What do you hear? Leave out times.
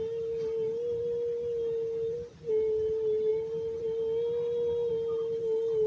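A person humming two long, held notes on the same fairly high pitch.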